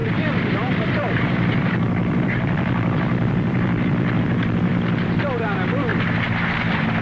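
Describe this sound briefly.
Medevac helicopter running steadily in flight, its engine and rotor making a loud, even drone as it comes in low to a landing zone.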